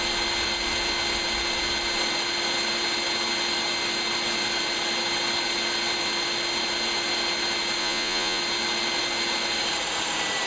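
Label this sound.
shop vacuum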